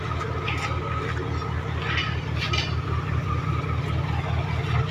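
Lorry engine idling steadily at a low pitch, with a few faint light clicks.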